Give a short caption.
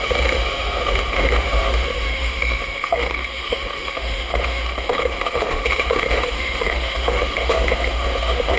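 Mountain bike riding dirt singletrack, picked up by a handlebar-mounted GoPro: a constant rumble of tyres and wind with many small knocks and rattles from the bike over rough ground.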